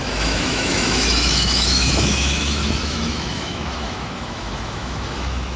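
Car driving along an asphalt road, its tyre hiss strongest in the first half, over a steady low rumble.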